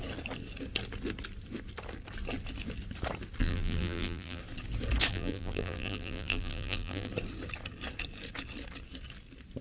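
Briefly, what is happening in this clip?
Close-miked eating of spicy seblak with snow fungus: wet chewing and slurping of the gelatinous, crunchy fungus in broth, with a wooden spoon scraping the glass baking dish.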